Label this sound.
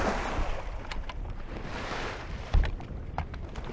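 waves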